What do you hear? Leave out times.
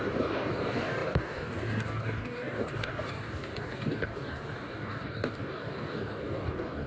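Shallow seawater sloshing and lapping around people wading in it, with a few sharp clicks.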